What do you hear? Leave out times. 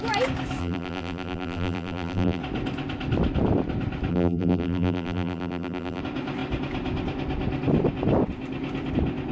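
Diesel construction machinery running steadily, with a constant droning engine tone, and louder swells a few times. Voices come through now and then.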